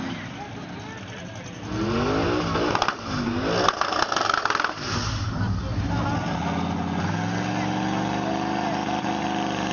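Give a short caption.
A nitrous Mustang and a turbocharged LS-powered Malibu launching and accelerating hard. The engines rev up in repeated rising sweeps, each broken off at a gear shift.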